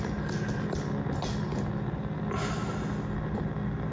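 A few faint sharp clicks in the first second and a half and a short soft rustle a little after halfway, over a low steady hum. These fit the band-selector push-buttons of a Marc Pathfinder NR-52F1 multiband receiver being pressed while it changes to medium wave.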